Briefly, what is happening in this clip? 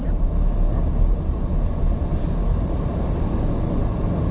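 A car driving, with a steady low rumble of road and engine noise.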